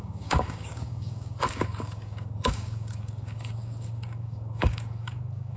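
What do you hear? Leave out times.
An axe chopping and splitting fresh, sappy American persimmon rounds on a chopping block: seven sharp blows, irregularly spaced, with pauses between them while pieces are set up.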